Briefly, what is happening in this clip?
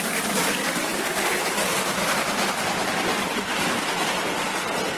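Steam locomotive hauling coaches past at close range.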